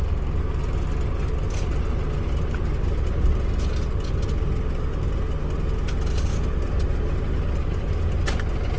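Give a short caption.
Suzuki Alto's 1000 cc petrol engine idling steadily with the air conditioning switched on, heard from inside the cabin together with the AC blower fan. A few light clicks come from the AC control knobs being turned.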